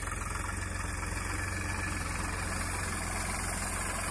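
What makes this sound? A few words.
tractor engine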